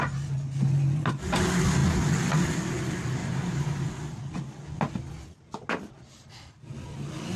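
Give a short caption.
Irregular sharp clicks and taps from hands working thread around a wooden cricket bat's handle.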